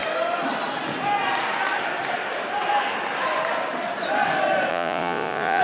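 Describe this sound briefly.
Dodgeballs thrown and bouncing, with many sharp smacks on the gym floor and walls, echoing in a large hall. Indistinct shouting from players and onlookers runs underneath.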